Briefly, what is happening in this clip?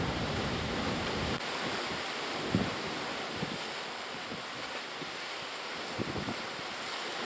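Sea surf breaking and washing over a rocky shoreline: a steady rush of white water that swells slightly now and then.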